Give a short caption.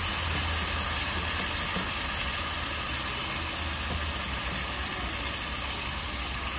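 Chunks of raw beef liver, kidney, heart and lung sizzling steadily in hot fried masala in a pressure cooker, over a low steady hum.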